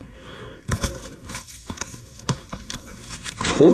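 Trading cards in clear plastic sleeves being handled and shuffled: soft plastic crinkling and rustling with a handful of short light clicks.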